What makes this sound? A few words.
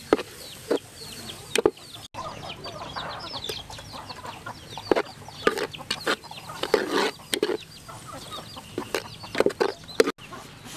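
chicken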